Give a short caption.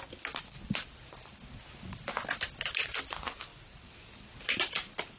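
Feathered cat teaser (wand toy) being jiggled and dragged about on the floor: irregular rattling clicks and rustles.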